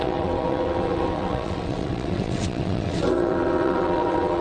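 Train horn sounding a steady multi-note chord in two long blasts: the first stops about one and a half seconds in, and the second starts about three seconds in and is still going at the end. A low rumble runs underneath.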